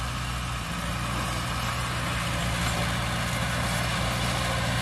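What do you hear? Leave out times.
Small crawler bulldozer's diesel engine running steadily under load as it pushes red soil.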